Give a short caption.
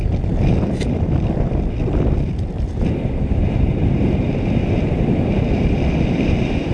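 Loud, steady wind buffeting a GoPro microphone in the airflow of a paraglider in flight.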